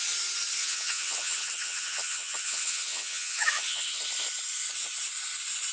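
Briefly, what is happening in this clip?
RNG Eko Green handheld car vacuum cleaner running at full suction: a loud, steady rushing hiss with a thin high-pitched whine, and faint scattered ticks of grit being sucked up off the floor mat.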